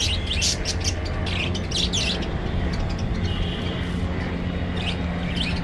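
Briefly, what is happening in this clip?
Budgerigar chirping in short, scattered calls over a steady low hum.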